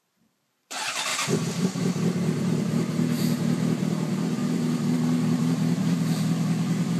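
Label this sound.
motorcycle engine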